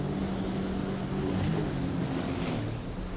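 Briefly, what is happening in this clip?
Sea-Doo personal watercraft's engine running at speed, its note shifting a couple of times, over the rush of water spray and waves with wind on the microphone.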